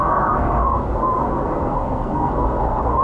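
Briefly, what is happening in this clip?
Wind howling in gusts.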